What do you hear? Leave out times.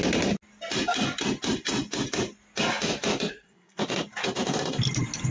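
Steel wall bracket being fitted onto expansion anchor bolts.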